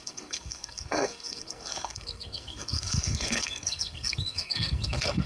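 Small birds chirping and twittering in quick, short, falling notes, with a few sharp knocks in between, the loudest about five seconds in.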